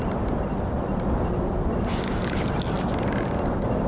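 Spinning fishing reel clicking rapidly and evenly as it is cranked, stopping about half a second in, then a short burst of clicking and rasping from the reel about two to three and a half seconds in, over a steady low background noise.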